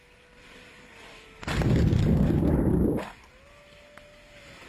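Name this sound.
wind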